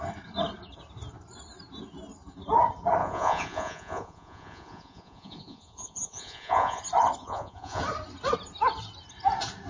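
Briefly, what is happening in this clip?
Sheepdog puppies yapping and barking in repeated flurries of short calls, with brief lulls between them.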